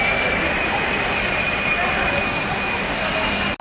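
A steady high-pitched whine over an even mechanical hum and hiss. It cuts off abruptly just before the end.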